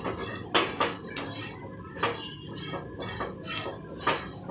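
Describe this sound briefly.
Silicone spatula stirring and scraping sliced dried coconut and fennel seeds as they dry-roast in a nonstick frying pan: quiet rustling with irregular light taps against the pan.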